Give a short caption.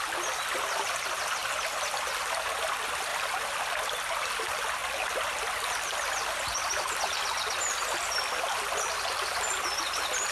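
Small woodland brook bubbling, a steady rush of running water.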